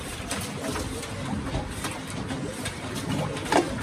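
Lassi being poured from a plastic jug into rows of plastic tumblers, with scattered clicks and knocks of plastic and metal containers and one louder knock near the end, over a steady low rumble.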